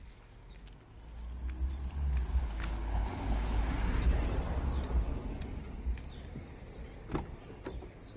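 Low rumble and hiss of wind and handling noise on a phone's microphone as it is carried around the car, loudest in the middle, then a sharp click about three-quarters of the way through as the car's driver door is unlatched and opened.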